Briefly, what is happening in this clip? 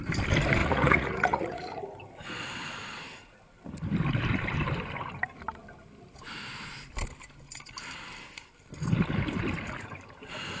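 A diver breathing underwater through a scuba regulator.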